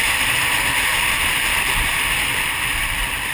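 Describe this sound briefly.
Dirt bike engine ridden along a trail, revving up and down over and over as the rider works the throttle.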